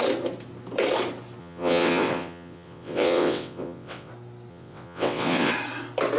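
Ratchet wrench clicking in about six short bursts, about one stroke a second, as the bolts of a flange bearing on a go-kart's rear axle are turned.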